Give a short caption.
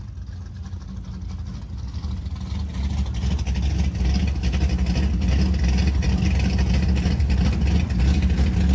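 Supercharged Ford Coyote 5.0 V8 in a drag car.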